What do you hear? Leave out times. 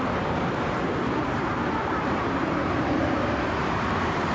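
Steady, unbroken roar of jet aircraft and traffic around the airfield, with no clear rise or fall in level.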